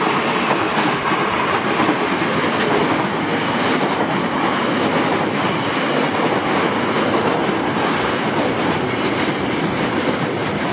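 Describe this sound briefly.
Loud, steady rumble of a vehicle in motion, with no separate knocks or changes.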